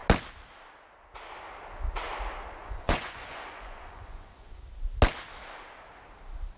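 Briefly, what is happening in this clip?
.22 LR pistol shots, ten single shots at a slow, steady pace, each with a short echo.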